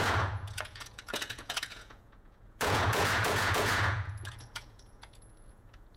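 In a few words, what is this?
pistol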